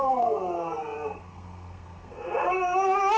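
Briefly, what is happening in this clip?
Husky howling.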